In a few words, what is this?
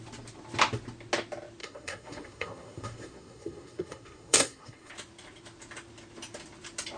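air compressor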